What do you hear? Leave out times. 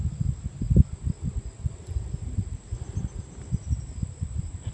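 Steady high-pitched insect chorus of crickets trilling.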